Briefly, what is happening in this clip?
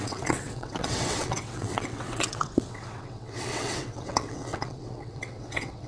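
A man chewing a mouthful of smoked paddlefish close to a clip-on microphone: faint chewing in a few short spells, with small mouth clicks.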